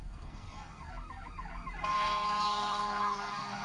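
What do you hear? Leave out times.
Fire engine siren yelping, its pitch sweeping rapidly up and down.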